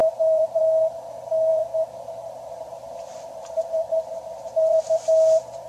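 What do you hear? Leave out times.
Morse code received on a QRP Labs QCX CW transceiver: a single mid-pitched tone keyed on and off in dots and dashes over band hiss narrowed by the receiver's CW filter.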